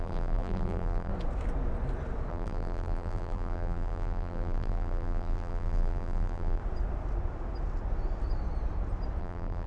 kyu shiba-rikyu gardens, tokyo - birds